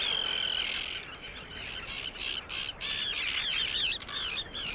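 A nesting colony of terns screaming: many overlapping high calls, with one longer drawn-out cry about half a second in, then a fast run of short, arching calls.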